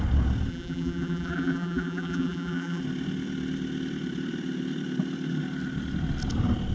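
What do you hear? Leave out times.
Motorcycle engines running: a steady idle.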